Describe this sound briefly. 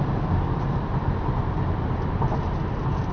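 Steady road noise from a 2023 Tesla Model Y's tyres on a wet highway: a continuous low rumble with a hiss over it. The car is electric, so no engine is heard.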